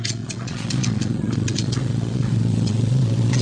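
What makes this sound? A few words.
metal parts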